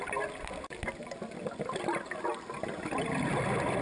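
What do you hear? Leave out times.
Scuba regulator breathing underwater.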